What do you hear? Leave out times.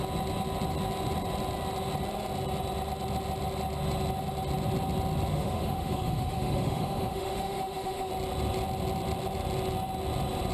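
DJI Phantom quadcopter's motors and propellers whining steadily, heard from the GoPro carried on the drone: several held tones that waver slightly together, over a low rumble.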